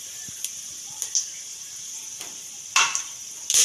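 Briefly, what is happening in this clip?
Hot coconut oil with whole spices sizzling faintly in an aluminium pot, with a few small clicks.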